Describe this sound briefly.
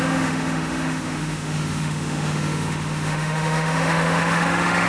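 An engine running steadily, its pitch creeping slowly higher.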